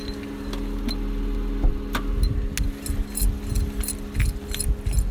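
A steady low hum with a thump about one and a half seconds in, then high-heeled footsteps crunching and clicking on a gravel road, a few steps a second.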